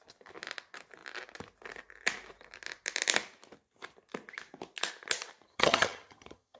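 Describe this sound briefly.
Clear plastic lid being worked off a black plastic takeout food container: a run of irregular crackles and snaps of stiff plastic.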